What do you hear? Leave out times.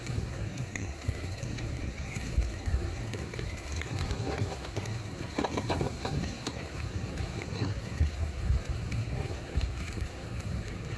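Chicken pieces sizzling in a frying pan on a wood stove: a steady hiss with scattered pops and crackles of spitting fat, over a low rumble.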